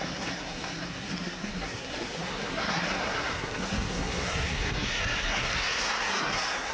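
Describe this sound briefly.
Wind rushing over a moving camera's microphone during a downhill ski run, a steady low buffeting.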